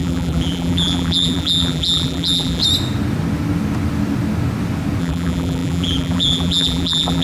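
Ducklings peeping: two runs of quick, high-pitched peeps, about three a second, one starting about half a second in and another near the end.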